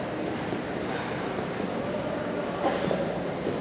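Steady background rumble of a large indoor arena, with a short sharp knock about three seconds in.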